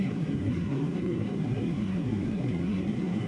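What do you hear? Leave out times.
Cabin noise inside a Boeing 737-800 airliner in flight: a steady rush of air and the drone of its CFM56-7B jet engines, with a constant low hum.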